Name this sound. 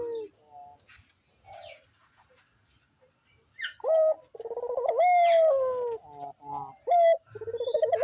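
dove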